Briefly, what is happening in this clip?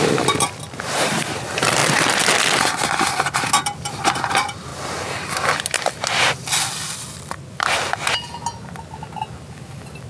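Paper coffee packaging and filter handled, torn and crinkled.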